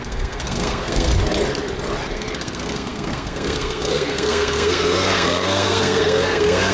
Solingen, Deutschland - Laubbläser / Leaf blower
Ein Mitarbeiter der Stadtreinigung säubert die Bushaltestelle mit einem Laubbläser. / An employee of the city cleaning cleans the bus stop with a leaf blower.
Solingen, Germany, 22 September